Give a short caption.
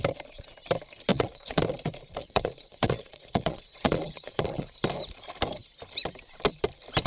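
Water splashing and slapping against a small wooden canoe and a waterproof action camera at the waterline while the boat is paddled, in many quick sharp strokes.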